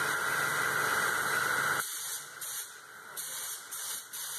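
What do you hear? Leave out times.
Compressed-air paint spray gun hissing as paint is sprayed.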